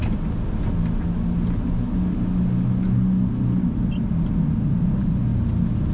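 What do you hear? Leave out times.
A vehicle driving on rain-wet city streets: a steady low rumble of engine and tyre noise.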